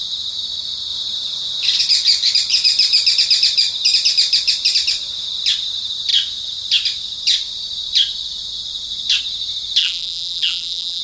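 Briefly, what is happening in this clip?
Outdoor insect and bird chorus.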